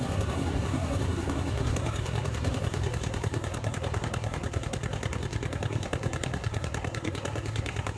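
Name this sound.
tractor engine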